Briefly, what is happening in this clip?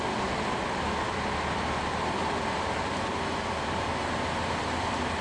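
Hyundai HX480L excavator's diesel engine running steadily at a constant speed, with a few short knocks.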